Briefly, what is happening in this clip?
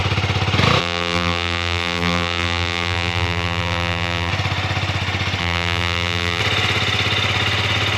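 KTM Duke 125's single-cylinder four-stroke engine idling.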